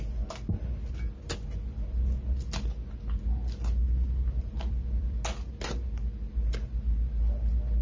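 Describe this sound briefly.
Dried squid being torn apart by hand, with irregular crisp snaps and crackles as the dry strips split.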